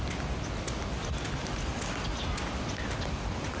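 Footsteps on a paved street, heard as irregular short knocks over a steady low rumble.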